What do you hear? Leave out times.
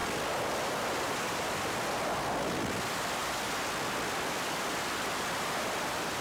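Wind rushing over a helmet-mounted camera's microphone in a skydive. It is gusty at the open aircraft door.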